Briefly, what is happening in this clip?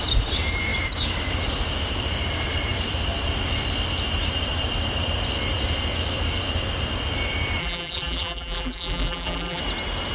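Roadside ambience.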